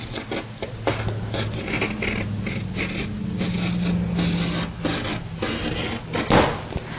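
Pencil scratching over a rigid painted panel as a line is drawn through wet oil and cold wax paint, in short irregular strokes. A single sharp knock about six seconds in.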